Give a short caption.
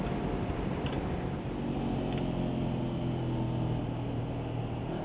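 Honda CB500X's parallel-twin engine running on the road under throttle.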